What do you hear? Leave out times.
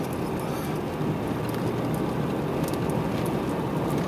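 Car driving slowly, heard from inside the cabin: a steady rumble of engine and tyres on pavement with a low hum and a few light knocks.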